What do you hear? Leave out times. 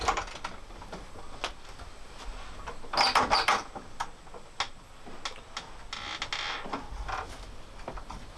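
A string of clicks and knocks from a wooden door as its lever handle and latch are worked and the door is opened.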